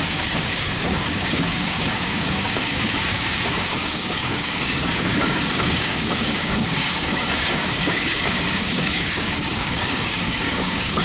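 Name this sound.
steam train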